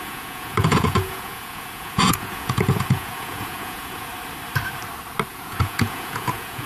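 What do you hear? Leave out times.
Footsteps sinking and crunching in deep snow, with clothing rustling, in irregular bursts.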